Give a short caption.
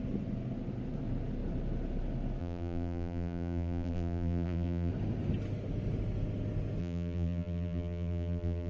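Steady low rumble of a car's engine and tyres, heard from on board while driving in city traffic.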